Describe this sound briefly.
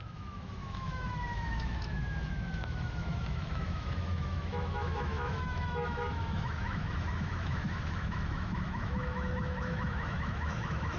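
Touring motorcycles rumbling past in a parade.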